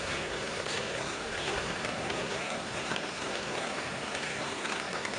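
Monsoon rain falling steadily and splashing into standing water on a terrace, an even hiss dotted with individual drop splashes. One sharper tap stands out about two and a half seconds in.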